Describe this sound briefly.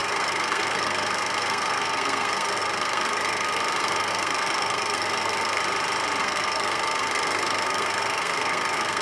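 Film projector running: a steady mechanical whirr with a few constant high tones, unchanging throughout.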